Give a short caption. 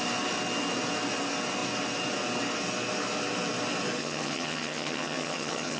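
A CNC foam-cutting machine running as its tool head cuts a sheet of white foam: a steady, even machine noise with several constant tones, holding the same level and pitch throughout.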